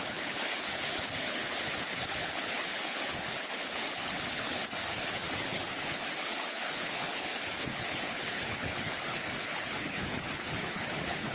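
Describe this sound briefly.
Water spilling over a low concrete weir and rushing across a rocky riverbed: a steady, even rush. Wind buffets the microphone now and then.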